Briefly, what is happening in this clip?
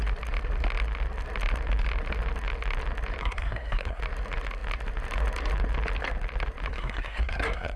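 Cyclocross bike ridden hard over bumpy grass and gravel, heard from a handlebar-mounted camera: a continuous dense clatter and rattle of the bike and camera mount over the rough ground, tyres on turf, and a steady low rumble.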